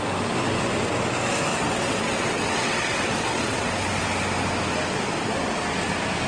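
Heavy thunderstorm rain pouring steadily, a dense hiss that swells slightly about one and a half to two and a half seconds in.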